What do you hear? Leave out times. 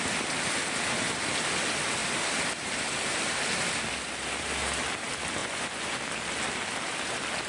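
Steady heavy rain falling on corrugated zinc roof sheets and water-filled tarpaulin fish ponds.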